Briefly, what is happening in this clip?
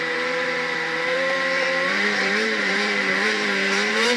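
Snowmobile engine pulling through deep powder, its pitch rising and falling with the throttle.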